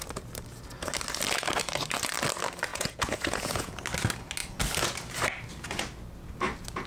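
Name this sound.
foil wrapper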